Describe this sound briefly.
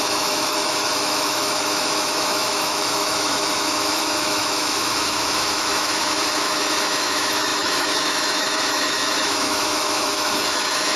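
Small motor-driven wood lathe running steadily while a hand-held turning tool cuts into a spinning wooden blank. The cutting noise swells a few times as the tool is worked along the piece.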